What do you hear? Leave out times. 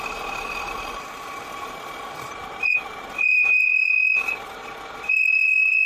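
Metal lathe running while a cutting tool turns a steel disc.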